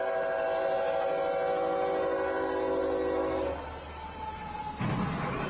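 Norfolk Southern locomotive's multi-chime air horn blaring in one long, loud blast that stops about three and a half seconds in. About a second later comes a loud crash of impact as the train strikes a vehicle at the crossing; the sound cuts off abruptly just before the end.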